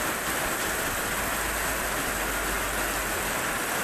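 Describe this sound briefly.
Heavy rain falling steadily on a paved street, an even, unbroken hiss of the downpour.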